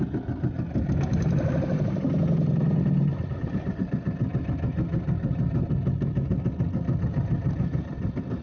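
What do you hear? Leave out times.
Fishing boat's engine running steadily with a fast, even beat.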